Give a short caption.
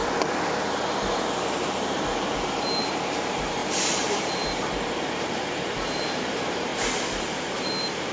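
Steady interior noise of a moving bus, the engine and road rumble heard from inside the cabin.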